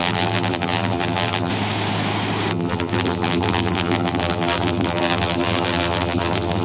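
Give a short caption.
Massey Ferguson 260 turbo diesel tractor engine running steadily.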